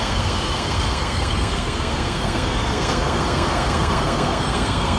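Steady low rumble of outdoor background noise, like distant traffic, with no distinct events.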